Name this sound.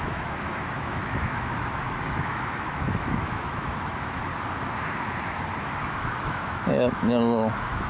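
wind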